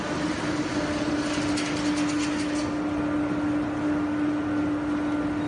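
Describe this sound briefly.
Waste-tyre cracking and grinding line running: crushers, pulverizer and conveyors making a loud, steady industrial din over a constant low hum.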